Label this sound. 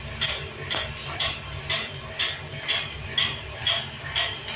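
coffee roaster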